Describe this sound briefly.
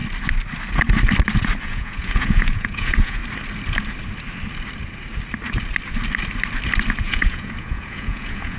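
Mountain bike descending a rough dirt trail: constant rattling and clicking of the bike over roots and bumps, with tyre noise on dirt and dry leaves and wind on the microphone.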